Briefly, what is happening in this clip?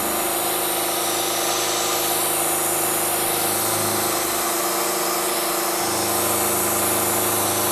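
Milling machine running through a cutting pass, an end mill cutting a groove in a swage block.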